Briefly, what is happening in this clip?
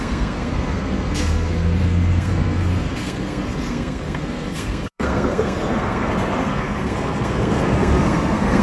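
Road traffic noise from passing cars, in short edited clips.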